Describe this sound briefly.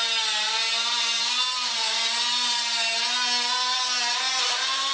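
Electric angle grinder with a sanding disc grinding the steel of a Triumph TR6 front fender, its whine dipping and recovering in pitch as it bears on the metal.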